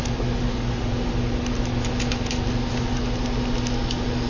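Steady low background hum, with a cluster of light clicks and ticks about two seconds in as a laptop LCD panel and its plastic frame are handled.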